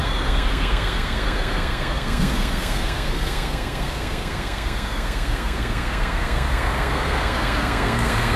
Sec., Xitun Rd., 台中市西屯區西墩里 - Under the highway
Traffic sound, Under the highway
Taichung City, Taiwan, March 2017